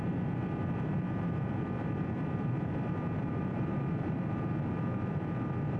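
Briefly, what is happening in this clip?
Boeing 777-300ER's GE90 turbofan engines heard inside the cabin during the climb after takeoff: a steady roar with several high whining tones.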